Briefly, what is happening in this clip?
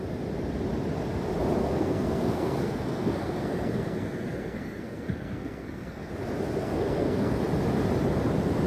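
Rough sea surf: waves breaking over a concrete breakwater and washing in on the shore.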